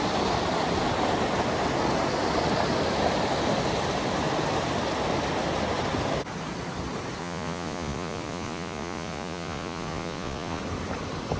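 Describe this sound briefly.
Mountain brook rushing over rocks and small cascades, a steady rush of water.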